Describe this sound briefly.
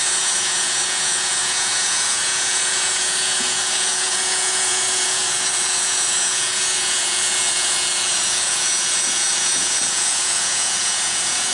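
Oster Classic 76 electric hair clipper with a number one blade running with a steady hum as it cuts and tapers short hair at the nape and around the ear.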